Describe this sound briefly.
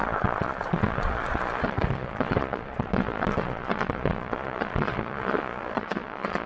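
Aerial fireworks shells bursting: a rapid run of bangs and crackle that thins out.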